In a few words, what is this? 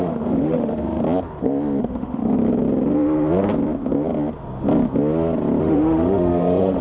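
motorcycle engine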